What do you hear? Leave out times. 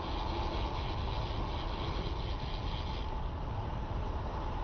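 Road bike being ridden: a steady rumble of wind and tyres on the road, with a mechanical rattle from the bike and a few sharp clicks or knocks along the way.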